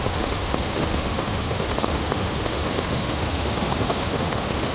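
Steady rain falling on a wet street, an even hiss with no individual drops standing out.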